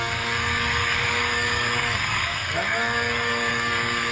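Racing runabout jet ski engine at high revs: the pitch climbs at the start and holds, drops as the throttle eases off just after two seconds, then climbs back and holds again. Water spray and wind noise run underneath.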